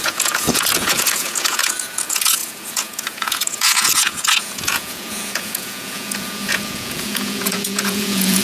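Clicks and rattles of a snow-plow controller's wiring harness, corrugated plastic loom and metal ring-terminal leads, being handled over a truck's battery terminals. A low steady hum comes up near the end.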